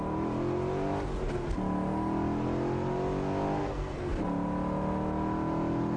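2017 Chevrolet SS's 6.2-litre LS3 V8 accelerating hard through the gears of its six-speed manual, heard from inside the cabin. The engine note climbs steadily, drops at an upshift about a second in, climbs again, and drops at a second upshift about three and a half seconds in.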